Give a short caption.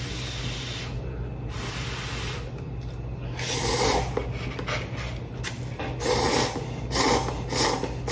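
A man slurping instant cup ramen noodles with chopsticks.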